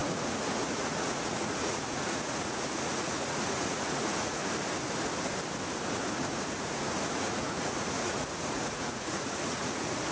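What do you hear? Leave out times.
Steady loud rush of wind noise on the onboard camera of a Bixler foam RC plane in flight.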